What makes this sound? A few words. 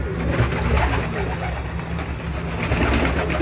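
pigeon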